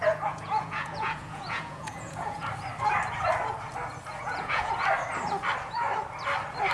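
Several hunting dogs barking and yelping over one another in a continuous, overlapping chorus.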